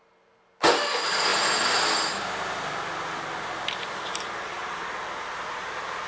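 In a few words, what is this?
scooter engine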